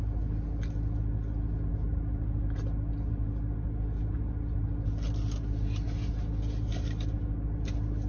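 Steady low hum of a car idling, heard inside the cabin, with brief crackly chewing and mouth sounds every second or two as wings are eaten.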